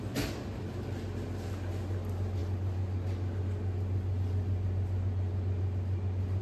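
Steady low hum of a supermarket display freezer's refrigeration, growing a little louder after about two seconds, with a single knock just after the start.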